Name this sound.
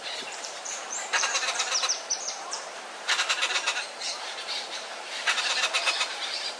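parrot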